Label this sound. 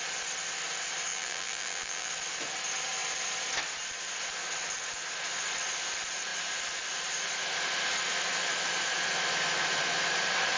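lathe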